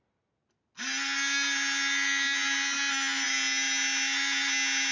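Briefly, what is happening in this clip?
A small electric motor running with a steady whirring whine in three runs.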